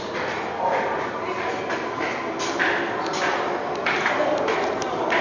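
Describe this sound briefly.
Indistinct voices talking in a reverberant stairwell, with several sharp clicks scattered through.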